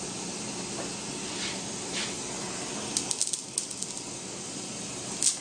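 Pieces of dry dog food hitting and scattering across a tile floor: a quick run of small clicks a little past halfway and one sharper click near the end, over a steady hiss.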